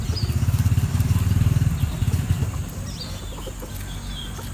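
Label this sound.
engine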